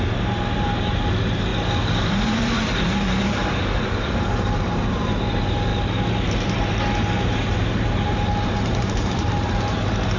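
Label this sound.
engine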